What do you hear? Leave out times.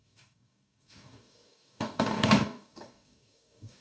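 Glass pot lid clinking against a stainless steel pot.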